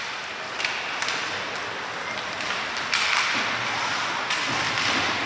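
Ice hockey play: scattered sharp taps and clacks of sticks and puck over a steady rink hiss, which grows louder about two and a half seconds in.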